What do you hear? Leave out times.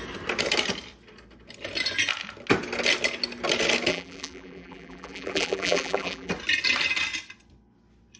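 Refrigerator door dispenser filling an insulated stainless-steel water bottle.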